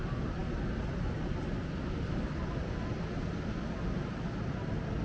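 Steady low rumble of city street noise, with no single sound standing out.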